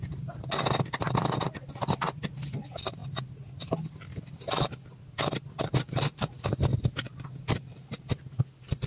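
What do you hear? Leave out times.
Handling noise of PVC pipe fittings and aluminium cans being fitted onto an MDF board.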